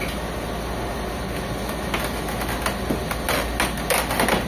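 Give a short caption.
Irregular clusters of plastic clicks and knocks from an HP Officejet 7612 printer's side cover being pried and pulled at. The cover is still held by one screw that has not been removed.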